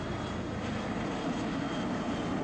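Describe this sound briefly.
Boeing 737 jet engines running loud on landing approach.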